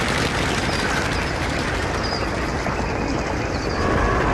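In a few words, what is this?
vehicle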